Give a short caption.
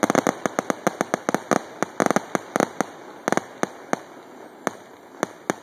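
Fireworks grand finale.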